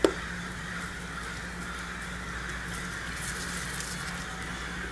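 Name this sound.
tweezers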